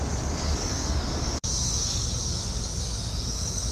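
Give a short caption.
A chorus of Brood X periodical cicadas: a dense, steady, high-pitched drone that swells and ebbs in slow waves.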